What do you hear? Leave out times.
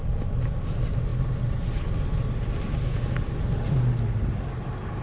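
Steady car and traffic rumble.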